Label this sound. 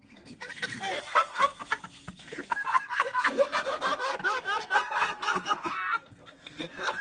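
laughter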